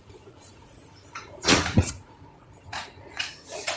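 Hard plastic knocks and clatter from a toy tool-set case and its toy tools being handled, with the loudest knocks a little under two seconds in.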